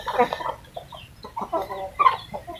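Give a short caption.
Chickens clucking in short, irregular calls.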